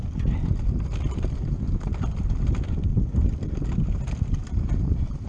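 Mountain bike descending a rough dirt trail at speed, heard from a camera on the bike or rider: dense, irregular rattling and knocking of tyres, chain and frame over roots and bumps.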